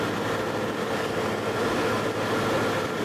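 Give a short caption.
Light aircraft's engine and propeller droning steadily, heard loud inside the cabin, with a few held tones over the noise and no change in power.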